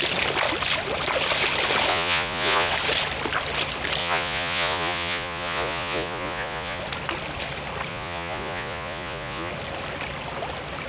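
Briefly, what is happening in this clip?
Shallow river running over stones in a riffle, a steady rush and trickle of water.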